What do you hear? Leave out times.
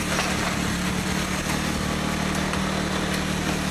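A small engine running steadily, with a constant drone and hiss.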